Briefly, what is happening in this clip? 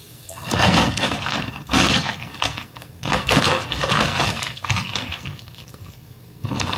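Crunching sounds close to the microphone, in two spells.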